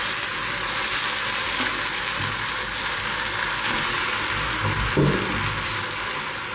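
Moong dal batter sizzling in hot oil on a non-stick tawa while a steel spoon spreads it out, the sizzle steady and slowly fading. One short knock about four and a half seconds in.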